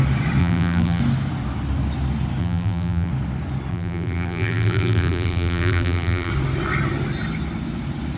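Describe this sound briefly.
Road traffic.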